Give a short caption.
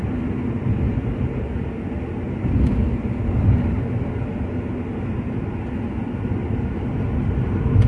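Steady low road and engine rumble of a car driving at highway speed, heard from inside the cabin.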